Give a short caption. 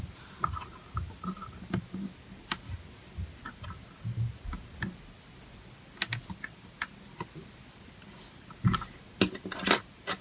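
Lego minifigure pieces being handled, snapped together and set down: scattered small plastic clicks and taps at an uneven pace.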